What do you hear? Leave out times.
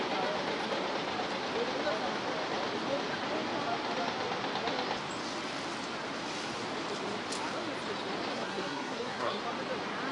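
Steady rushing of river rapids far below in a gorge.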